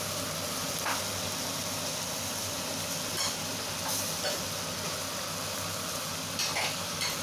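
Clams in their shells simmering in sauce in a wok: a steady sizzle with a few short clicks and pops scattered through it, over a steady low hum.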